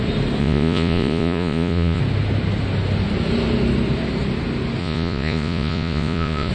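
Steady street traffic, with motor-vehicle engines running close by. A short run of high beeps sounds near the end.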